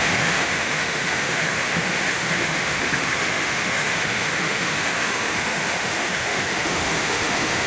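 Steady, even rush of falling and flowing creek water at a waterfall.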